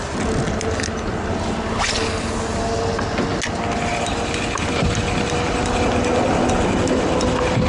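A steady mechanical hum, slowly rising in pitch, with scattered sharp clicks and knocks; the loudest knocks come about three and a half and seven and a half seconds in.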